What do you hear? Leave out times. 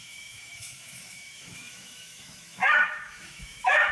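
A toy remote-control helicopter's small electric motor whines steadily, rising slightly in pitch.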